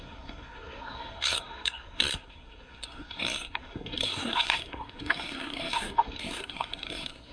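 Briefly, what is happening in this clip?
Fishing reel ratcheting and clicking in irregular bursts.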